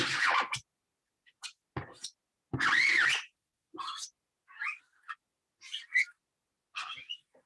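A plastic card used as a squeegee, scraping across a screen-printing mesh stretched in an embroidery hoop as it pushes ink through. It comes in short, irregular strokes with silent gaps between them, with a louder stroke at the start and a squeaky one about three seconds in.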